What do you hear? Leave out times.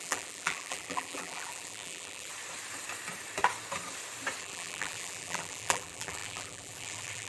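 Chopped meat and tomato frying with a steady sizzle in a pan, while a metal slotted spatula stirs them, clicking and scraping against the pan many times.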